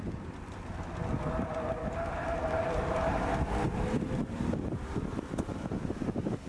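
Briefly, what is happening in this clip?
BMW E36 M3's straight-six engine running at track speed, heard from inside the cabin with wind buffeting the microphone.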